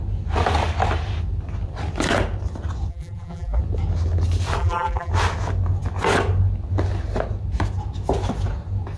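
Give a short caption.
Cardboard retail box and card inserts of a Nokia 2.3 smartphone handled and opened by hand: irregular taps, scrapes and rustles of card.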